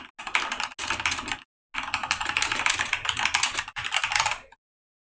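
Typing on a computer keyboard: quick runs of keystrokes in four bursts with short pauses, the longest run in the middle, stopping about four and a half seconds in.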